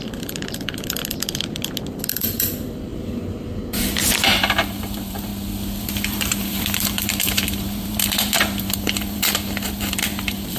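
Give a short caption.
Glass and dish clinks and small clatters of kitchen handling.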